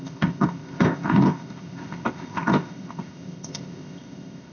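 Computer mouse and keyboard keys clicking at irregular intervals, about a dozen sharp clicks, over a steady low hum.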